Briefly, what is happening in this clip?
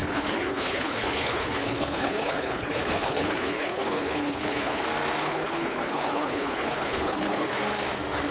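Several demolition derby trucks' engines revving hard together, their pitch rising and falling again and again over a steady engine drone.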